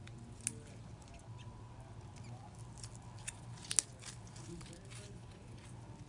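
Fingers poking and squishing a lump of homemade styrofoam slime mixed with clay, giving faint sticky clicks and crackles, the sharpest one about four seconds in.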